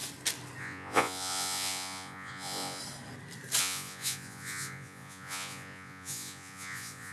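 White bread slices torn apart by hand and the pieces dropped into a glass bowl: irregular rustling and tearing with a few sharp clicks, the loudest about a second in, over a steady low hum.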